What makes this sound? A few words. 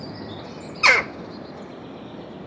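jackdaw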